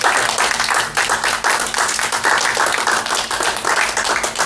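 A small group of people applauding, many hands clapping at once in a dense, uneven patter.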